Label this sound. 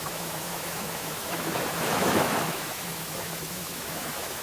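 masking noise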